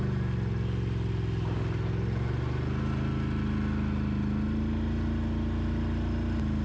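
Can-Am Renegade 800 ATV's V-twin engine running under way: the revs dip briefly at the start and pick up again, then hold steady.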